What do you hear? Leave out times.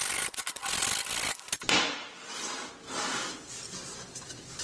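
Soft strokes of a flush-cut saw trimming wooden dowels flush with the plane body.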